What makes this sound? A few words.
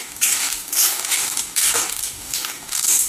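clam shells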